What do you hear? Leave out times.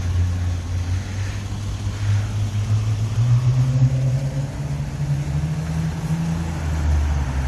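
Road traffic passing along a town street.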